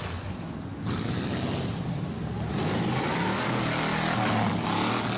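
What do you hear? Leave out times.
Engines of classic cars and a pickup truck running at low speed as they drive past in a slow line, their low rumble rising and falling in pitch as each one passes.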